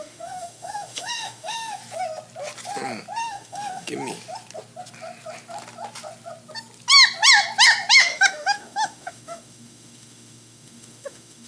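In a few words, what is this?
puppy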